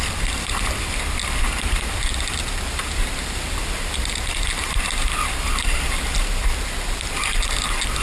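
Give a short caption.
Water splashing and lapping against a kayak's hull at irregular moments, over a steady low rumble.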